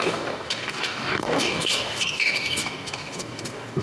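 Tennis ball struck back and forth by racquets in a rally on a hard court: a series of sharp pops spread through the few seconds.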